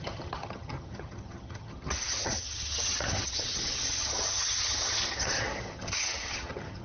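Pressurised air hissing out of a car tyre's puncture around a plug insertion tool for about three and a half seconds, then a second, shorter hiss as the tool is worked out of the hole.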